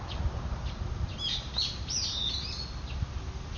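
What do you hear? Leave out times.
Small birds chirping and twittering in repeated bunches of short, high notes, over a steady low rumble.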